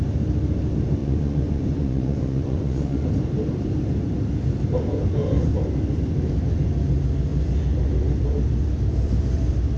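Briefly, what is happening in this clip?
An ES2G Lastochka electric train running, heard from inside the passenger car.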